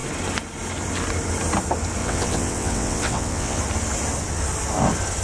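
Steady high-pitched insect chorus, crickets or cicadas, with a few faint clicks and a soft knock as the hatchback's tailgate is opened.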